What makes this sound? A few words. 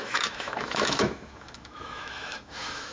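electric screwdriver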